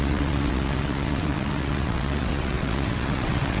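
Steady low hum and rushing background noise with a faint steady tone, the ambient drone of an underground parking garage.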